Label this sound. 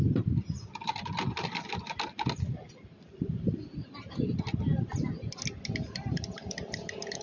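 kitchenware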